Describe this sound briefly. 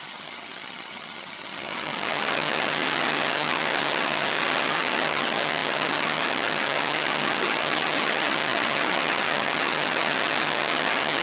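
Mountain stream running steadily, heard in three separate shots.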